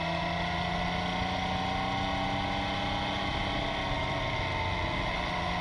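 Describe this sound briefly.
Yamaha Tracer 900's 847 cc three-cylinder engine running under way.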